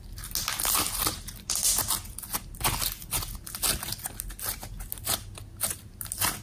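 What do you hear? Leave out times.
Slime being squeezed out of a plastic piping bag and handled.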